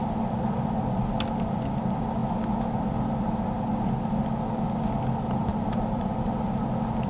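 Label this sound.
paper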